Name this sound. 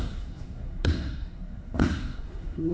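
hand drum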